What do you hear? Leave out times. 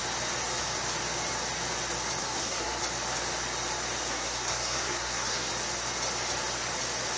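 Jackson commercial dishwasher running a cycle.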